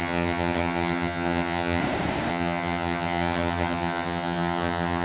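A river running high after rain, pouring over a low concrete weir and churning into white water: a steady, even rush of water.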